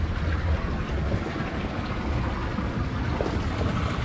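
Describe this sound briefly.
Water trickling and running along a small drainage channel, a steady rushing hiss, with a low rumble underneath.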